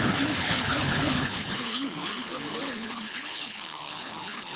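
Radio-controlled racing catamarans' motors buzzing at speed, their pitch wavering up and down as the boats run. A low rumble sits under them for the first couple of seconds.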